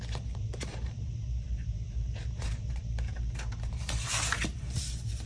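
Scissors snipping through sticker paper: a run of light clicks and a few short rasping cuts, over a steady low hum.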